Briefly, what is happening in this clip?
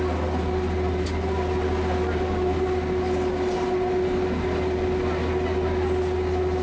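Diesel railcar running along the track, heard from inside the cab: a steady engine drone with a constant-pitched hum and a couple of faint wheel clicks.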